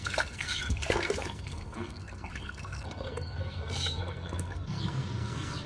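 Water from a tap running and splashing into a steel saucepan as it is filled.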